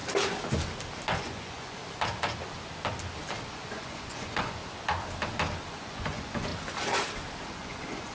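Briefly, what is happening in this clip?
A caulking gun being worked to dab caulk over the nail heads of a window's nailing flange.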